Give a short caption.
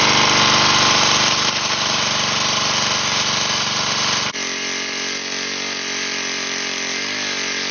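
Honda GCV160/GCV190 pressure-washer engine pull-started.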